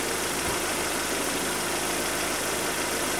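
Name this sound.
car engine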